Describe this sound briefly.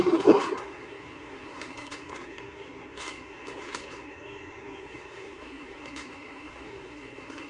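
A WuQue M 4x4 speedcube being turned fast during a timed solve: a stream of light plastic clicks and clacks as its layers snap round.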